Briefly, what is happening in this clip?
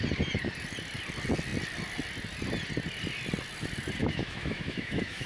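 Fishing reel working under load while a hooked tarpon is fought: a busy run of irregular mechanical clicks and rattles.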